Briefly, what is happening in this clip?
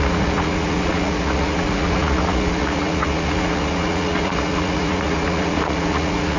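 Steady electrical hum of several fixed low tones in the recording, over faint hiss.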